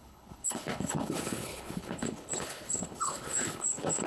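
Eight-week-old beagle puppy giving a short, rising whimper about three seconds in, among scattered light knocks and scuffs.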